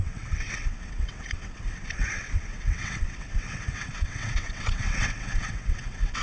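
Skis running through deep powder snow, a soft patchy hiss with many irregular low thumps and a few sharp knocks as the skier rides over bumps, picked up by a GoPro Hero2 carried on the skier.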